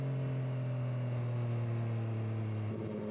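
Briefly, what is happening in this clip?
A Triumph Street Triple 765RS's inline three-cylinder engine running through a Scorpion Serket aftermarket exhaust while riding, its note rising and falling with the throttle.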